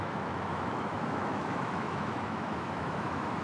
Cammeray NSW, Australia - Falcon Street Pedestrian and Cylcist Bridge
Recorded on this bridge at peak hour on a weekday morning - cars coming to and from the harbour bridge and the city - DPA 4060s, H4n